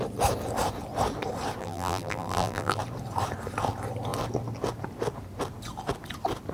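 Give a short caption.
Ice being bitten and crunched between the teeth close to the microphone, with chewing: a steady run of sharp, irregular cracks and crunches.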